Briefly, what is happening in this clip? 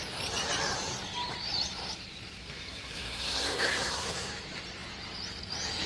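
1/8-scale electric RC buggies racing on a dirt track, their electric motors and drivetrains whining.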